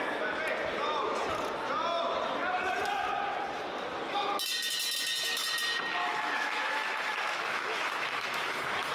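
Boxing ring bell rung in a rapid burst for about a second, sounding the end of the round, over shouting from the crowd and corners in a large hall. The sound cuts off suddenly near the end.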